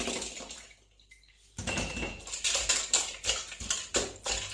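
Blanched broccoli tipped from a plastic colander into a stainless steel bowl of cold water and moved about by hand: light splashing and irregular knocks against the bowl, with a short pause about a second in.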